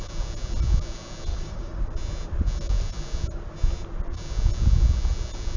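Stylus writing on an iPad's glass screen, picked up through the tablet as irregular low thumps and taps while a word is handwritten.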